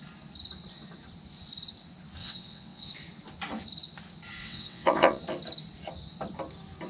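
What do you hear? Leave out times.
Steady high insect chorus with a fast, even pulse, over scattered light clicks and knocks of metal hydraulic fittings and a wrench being handled on the loader valve.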